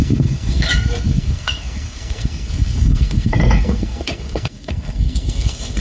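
Metal clinks and knocks as a lid and ladle are set on a black cooking pot, the first couple ringing briefly, over a steady low rumble.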